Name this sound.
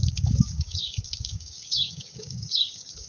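dripping water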